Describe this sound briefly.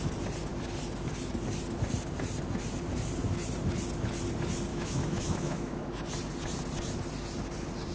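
A blackboard duster rubbing chalk off a chalkboard in rapid, even back-and-forth strokes, with a steady low hum beneath.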